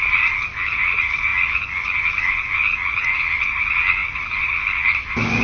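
A dense chorus of many frogs calling together, a steady high-pitched mass of sound that cuts off abruptly near the end.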